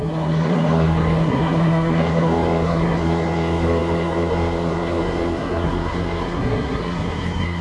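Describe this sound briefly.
Twin-engine ATR turboprop's engines and propellers running, a steady hum of several stacked tones.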